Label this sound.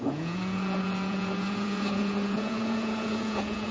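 blender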